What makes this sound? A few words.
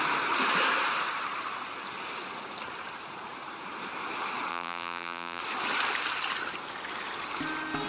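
waves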